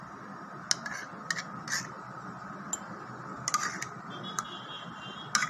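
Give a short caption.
Spoon scraping yogurt out of a plastic tub into small glass tumblers, with scattered light clicks and knocks of the spoon and tub against the glasses, over a steady low hum.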